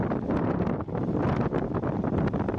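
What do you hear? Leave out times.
Heavy wind noise buffeting the microphone on a moving motorcycle, a loud, rough rushing with irregular gusty flutters, with the bike's running sound underneath.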